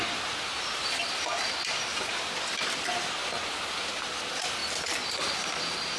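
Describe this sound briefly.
Irregular clicks and knocks of hard plastic parts and wiring-harness connectors being handled and pushed into place in a car's engine bay.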